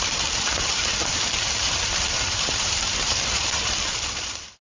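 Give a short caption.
Skewered meat sizzling on a grill.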